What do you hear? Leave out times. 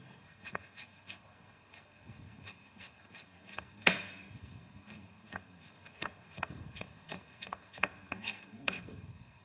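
Knife finely chopping ginger.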